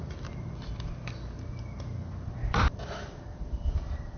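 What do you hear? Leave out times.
Handling noises from a small plastic desktop evaporative air cooler: scattered clicks and knocks as its plastic parts and filter cartridge are pulled out and set down.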